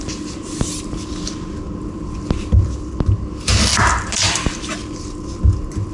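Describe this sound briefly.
An onion being trimmed and peeled on a wooden cutting board.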